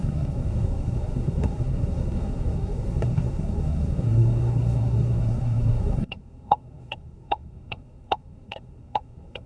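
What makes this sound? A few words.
turn signal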